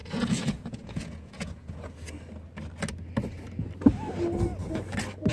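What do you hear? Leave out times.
A tabby kitten scrambling at close range, its claws scratching and scraping on the wall, carpet and cardboard box: irregular clicks and rustles.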